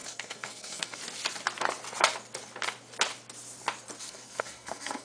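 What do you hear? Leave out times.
A printed sheet of paper being folded by hand into a paper airplane: rustling and crinkling, with sharp scrapes as fingers run along and crease the folds against a desk. A steady low hum runs underneath.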